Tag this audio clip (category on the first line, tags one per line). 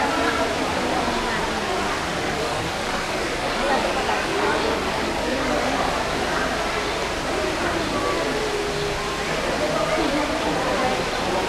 Speech > Conversation / Crowd
adults
ambience
atmosphere
birds
children
crowd
crowded
field-recording
fountain
holy
hubbub
kids
lively
men
miracle
miraculous
people
Philippines
pilgrims
reverberant
Saint-Padre-Pio
sanctuary
Santo-tomas
soundscape
voices
walla
water
white-noise
women